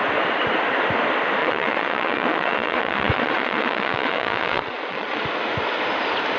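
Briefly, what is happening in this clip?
Insects in the forest.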